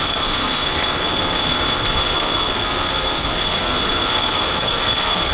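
Steady low hiss of a vehicle cabin, with a thin, constant high-pitched whine and a few faint ticks.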